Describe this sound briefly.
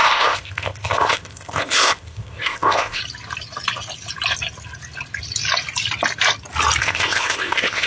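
Chopped pig-head meat being washed by hand in a bamboo basket: water poured from a steel bowl, with wet splashing, dripping and squelching of the meat pieces in a string of short sharp splashes.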